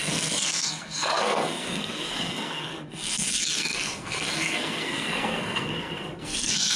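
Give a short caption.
A thin razor blade scraping along the painted Royalex hull of a canoe in repeated, irregular strokes, each with a high, scratchy edge. It is taking off the high spots and old, mismatched paint, which comes away easily.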